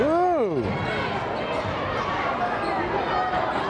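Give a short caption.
Basketball bouncing on a hardwood gym floor under the steady chatter and calls of a gym crowd, with sneakers squeaking sharply a few times.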